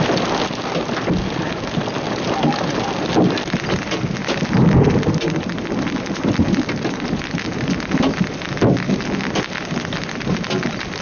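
A hailstorm: a steady rush of rain, with many sharp ticks of small hailstones striking grass and wet pavement.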